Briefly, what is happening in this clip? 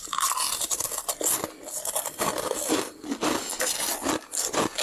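Crunchy ice being bitten and chewed.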